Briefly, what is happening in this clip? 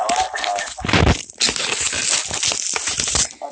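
Plastic packaging crinkling and rustling, with clicks and scrapes from a cardboard box, as a boxed radio is unpacked by hand.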